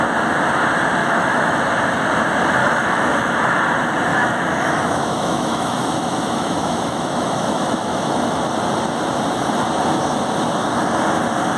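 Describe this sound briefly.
São Paulo Metro train running past a station platform.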